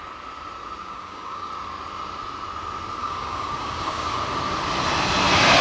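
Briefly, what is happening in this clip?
Alstom Coradia LINT 41 diesel railcar approaching the crossing.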